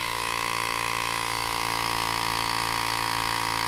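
Battery-powered Roubaix AP03 portable tire inflator running with no tire attached: its small electric compressor motor gives a loud, steady, even hum with a high whine.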